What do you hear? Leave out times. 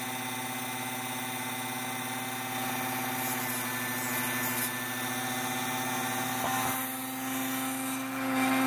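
Dremel rotary tool with a sandpaper wheel running, sanding excess hardened JB Weld epoxy from the inner edges of a plastic puzzle piece: a steady motor whine with rubbing from the wheel on the work.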